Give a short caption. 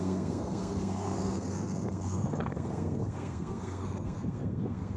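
Steady road-traffic noise with low engine hum, and wind rushing on the phone's microphone.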